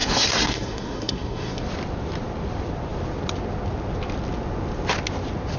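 A handful of aspen wood-shaving bedding rustling as it is dropped into the cage, lasting under a second; then mostly quiet with a few faint clicks and a light knock about five seconds in.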